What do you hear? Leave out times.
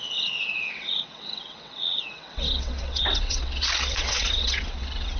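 Crickets chirping in short, repeated high chirps.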